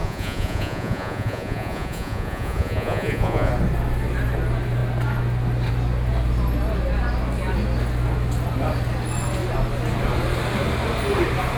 三民區港東里, Kaohsiung City - Traditional Market
Walking through the traditional market